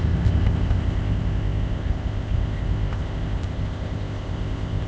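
Car engine running and tyre noise on the road, heard from inside the cabin while driving. A few light clicks come through, mostly in the first second and once around three seconds in.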